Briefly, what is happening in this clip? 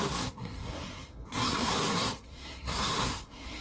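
A man slurping instant ramen noodles from a small bowl: about five long, noisy slurps in a row with short pauses between them.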